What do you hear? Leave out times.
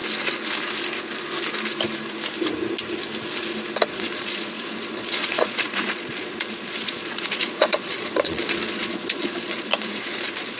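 Thin clear plastic bag crinkling and rustling as a small plastic figure piece is unwrapped from it, with scattered sharper clicks and taps.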